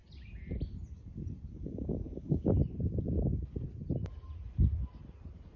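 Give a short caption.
Wind gusting across the microphone, with faint birdsong chirping.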